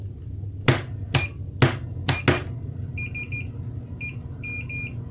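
A Siemens magnetic contactor clacks five times in quick succession as the start button is worked, over a steady low hum. About halfway through, a Fluke multimeter's continuity beeper across the auxiliary contact starts sounding in broken, stuttering beeps. The contact is closing but not cleanly, and the electrician puts this down to a dirty auxiliary contact.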